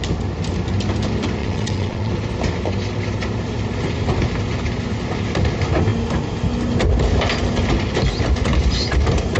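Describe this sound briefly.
Peterbilt 520 Heil rear-loader garbage truck running its packing cycle: the engine rises and falls in pitch as it drives the hydraulics, while the packer blade sweeps and compacts a heavy load.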